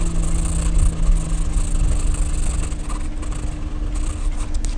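Graphite pencil scratching across drawing paper in quick, irregular strokes, picked up close, over a steady low hum.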